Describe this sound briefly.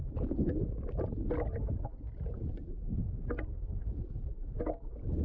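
Wind and water splashing at the side of a boat, where a hooked fish is being pulled to the surface.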